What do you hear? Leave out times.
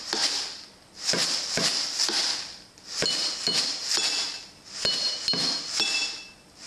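Rhythmic clinking and jingling percussion.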